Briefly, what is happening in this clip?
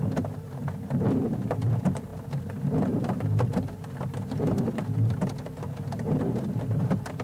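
Heavy rain pelting down hard over a deep low rumble.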